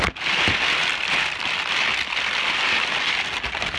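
Crinkling and rustling of shoe-box packaging being handled, a dense crackle throughout, with one loud, sharp knock about a third of half a second in.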